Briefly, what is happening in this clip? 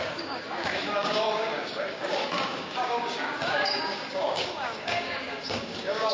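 Voices calling out across a sports hall during handball play, with the short thuds of the handball bouncing on the hall floor, all echoing in the large room.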